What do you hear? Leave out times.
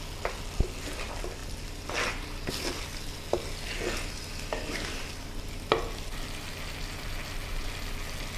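Chicken pieces sizzling as they are sautéed in oil with chilli powder.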